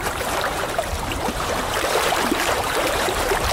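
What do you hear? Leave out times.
Small waves lapping and splashing on choppy open water, swelling louder a few times, over a low rumble.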